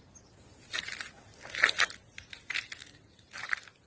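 Footsteps crunching on debris-strewn ground: about four faint, short crunches roughly a second apart.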